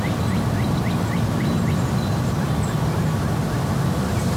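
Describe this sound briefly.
Flowing river water with birds calling over it.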